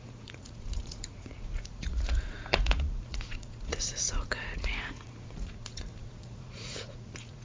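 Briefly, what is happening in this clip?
Close-miked chewing and biting of General Tso's chicken with rice and vegetables: many short wet mouth clicks, with wooden chopsticks scraping and tapping in a plastic container. A steady low hum runs underneath.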